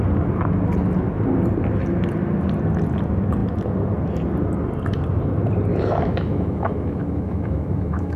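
Close-miked chewing of a mouthful of rice and curry, with small mouth clicks throughout and a louder sound about six seconds in.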